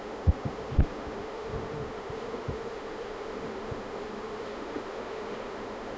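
Honey bees humming steadily from an open hive, with two sharp knocks about half a second and a second in and a few fainter taps after.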